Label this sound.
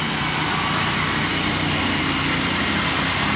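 ambient noise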